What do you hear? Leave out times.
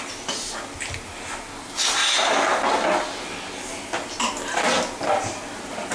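A person blowing up a rubber balloon by mouth.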